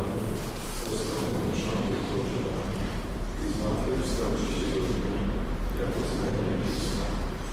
Katedra, Bialystok, Poland - Sunday celebrations
województwo podlaskie, Polska, European Union, 14 April 2013